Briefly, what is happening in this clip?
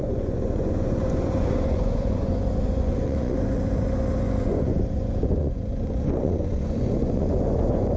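BMW R1250GS Adventure's boxer-twin engine running steadily as the motorcycle rides along at low road speed.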